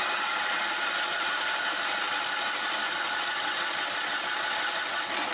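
Honda ES6500 generator's two-cylinder engine cranked over by its electric starter without firing, for a compression test on cylinder two: a steady whir for about six seconds, with a thin high whine that drops out near the end. The cylinder comes up to 150 psi, which the owner takes as a sign the engine is getting weak.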